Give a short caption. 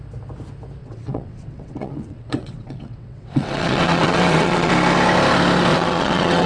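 A few light knocks.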